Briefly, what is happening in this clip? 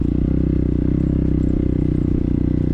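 Dual-sport motorcycle engine running under way on a muddy dirt trail, recorded from a mount on the bike.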